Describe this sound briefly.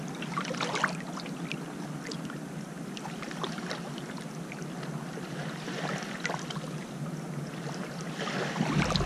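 Small waves lapping and trickling over pebbles at the water's edge, with many little splashes.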